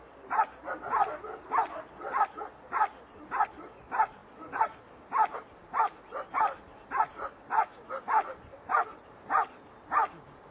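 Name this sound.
dog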